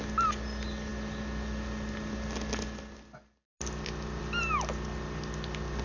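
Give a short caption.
A newborn kitten mewing with short, high-pitched cries while it is handled for tube feeding with a catheter.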